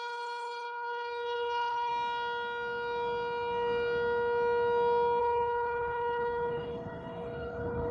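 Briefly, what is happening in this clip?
Federal Signal 508-128 rotating dual-tone electromechanical siren sounding its steady Alert signal, a loud held chord with no rise or fall in pitch.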